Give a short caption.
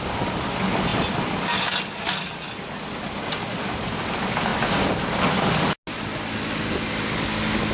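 Yanmar AF120 compact tractor's diesel engine running steadily.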